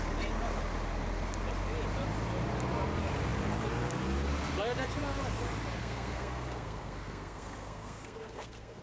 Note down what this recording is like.
starting from the staircases of the underground railway platform, to the arrival hall. exit outside on to the square and heading into the direction of the bus stops & taxistands.